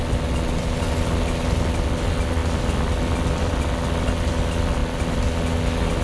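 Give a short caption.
Light aircraft's piston engine and propeller droning steadily in flight, heard from a camera mounted on the plane, with a constant hiss of rushing air over it.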